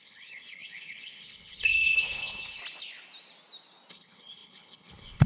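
Small birds chirping in quick short calls throughout, with a single bright ding about one and a half seconds in that rings and fades over about a second, the loudest sound here. A soft thump near the end.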